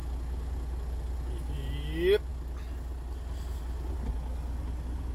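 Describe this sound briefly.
Steady low rumble of an idling semi-truck diesel engine heard from inside the cab.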